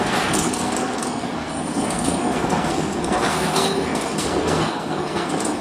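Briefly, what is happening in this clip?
Tram running along its tracks, heard from inside the passenger car: a steady rumble of wheels on rail with a faint hum and a few scattered knocks.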